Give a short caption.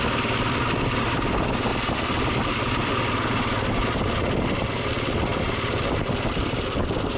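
Honda ATV engine running steadily under light throttle while riding along a dirt trail, with the rough-ground clatter of the machine mixed in.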